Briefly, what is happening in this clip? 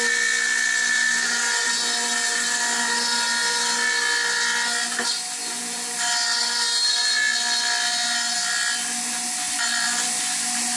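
Router spinning a 1/4-inch cutter through aluminum plate.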